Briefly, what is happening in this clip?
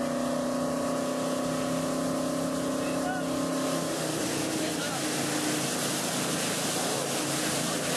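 Motorboat engine revving up.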